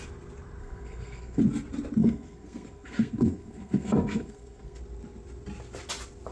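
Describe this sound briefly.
Wooden frame and plywood panels knocking as they are handled and set in place.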